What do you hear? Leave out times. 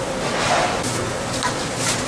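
Kitchen clatter.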